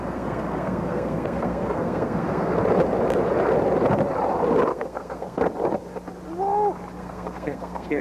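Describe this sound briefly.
Camcorder field sound of skateboarding on pavement.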